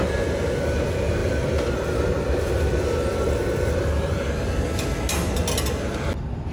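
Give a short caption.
A steady low rumble, like running machinery or ventilation.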